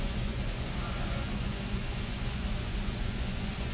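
Electric quadcopter's rotors running steadily as it hovers and climbs, a constant hum made of several steady low tones over an even rushing noise.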